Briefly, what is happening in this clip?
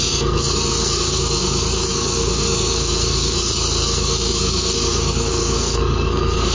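Airbrush spraying paint.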